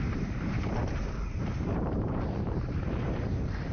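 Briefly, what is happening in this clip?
Mountain bike riding fast down a gravel and dirt trail: wind rushing over the helmet-mounted microphone over the sound of the tyres rolling on gravel and the bike rattling.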